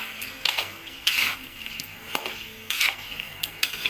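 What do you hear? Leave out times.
A metal spoon scraping and clinking against a kadai as chicken and vegetables are stirred through with chilli powder, in irregular strokes. A light sizzle of the mixture frying in oil runs underneath.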